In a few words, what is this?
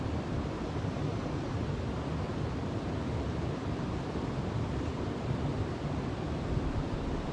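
creek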